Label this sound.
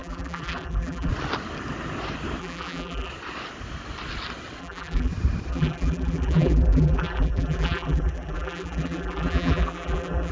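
wind and surf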